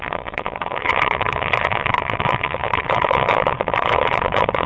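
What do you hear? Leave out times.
Vespa scooter engines running at riding speed in a group ride, with wind rushing over the action camera's microphone and many small knocks from the hand-held camera.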